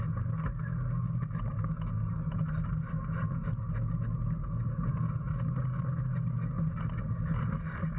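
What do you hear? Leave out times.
Onboard sound of a Power Racing Series electric kart running steadily around the track: a constant low motor and drivetrain hum with a higher whine, and frequent small knocks and rattles from the car carrying the camera.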